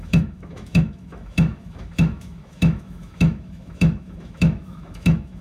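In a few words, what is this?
shock absorber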